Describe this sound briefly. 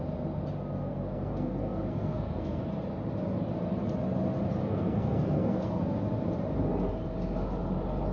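Onboard sound of a Mercedes-Benz O530G Citaro G articulated bus under way: the diesel engine runs steadily while a drivetrain whine rises in pitch a few times as the bus gathers speed. Occasional short knocks and rattles are heard.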